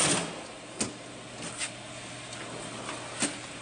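Steel tool chest drawers being worked: a drawer slides shut with a short rush about a quarter second in, then a sharp clack about a second in and a few lighter clicks, over a steady low hum.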